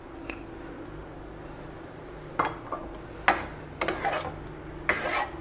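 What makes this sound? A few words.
spoon stirring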